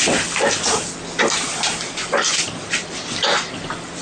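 A kitten retching, a rhythmic run of short heaves about two a second that eases off near the end: the build-up to vomiting after overeating.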